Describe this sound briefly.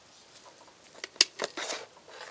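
Hard plastic of a small electric kettle clicking and knocking as it is handled and lifted off its base.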